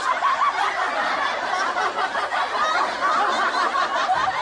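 Many people snickering and giggling at once, a steady mass of overlapping laughter like a laugh track.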